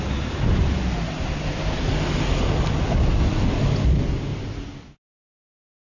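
Wind buffeting an action camera's microphone outdoors: a steady rushing noise with an uneven low rumble. It cuts off to silence about five seconds in.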